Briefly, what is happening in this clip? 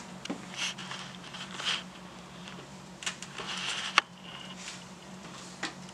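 Rustling and handling of a blood pressure cuff as it is wrapped around an upper arm, with short scraping bursts and a couple of sharp clicks.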